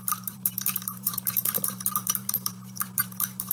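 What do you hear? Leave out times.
Glass stirring rod clinking quickly and repeatedly against the inside of a glass beaker, stirring citric acid crystals into water.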